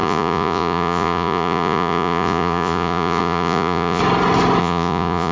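Car engine idling steadily, a constant even drone.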